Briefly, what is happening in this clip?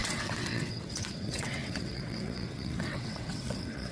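Rustling and scattered small clicks from handling freshly caught fish on the ground, over a faint steady insect buzz.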